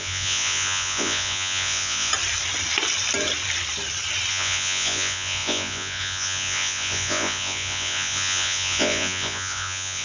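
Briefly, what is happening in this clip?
Chicken pieces and sliced onions sizzling in hot oil in a pan, with a steady hiss. They are being stirred.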